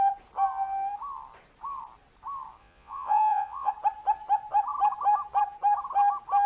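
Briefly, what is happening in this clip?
Zebra doves of the Bangkok perkutut strain singing: phrases of rapid staccato cooing notes, each opening on a higher note and dropping into a fast run of lower 'kok' notes.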